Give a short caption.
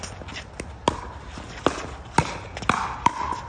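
Pickleball rally: a string of sharp pops from paddles striking the hollow plastic ball.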